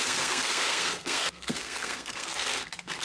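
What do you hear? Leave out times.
Tissue paper crinkling as it is handled and pushed into a cardboard box.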